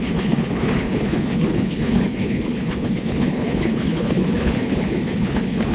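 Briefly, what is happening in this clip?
Twelve-car EMU3000 electric multiple unit running past at close range: a loud, steady noise of steel wheels on the rails, with clatter from the wheels over the track.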